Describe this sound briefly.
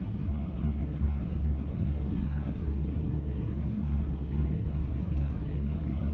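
Steady low rumble of a car's engine and tyres on a motorway at cruising speed, heard from inside the car.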